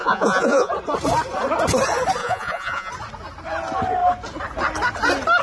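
Men laughing hard in repeated fits.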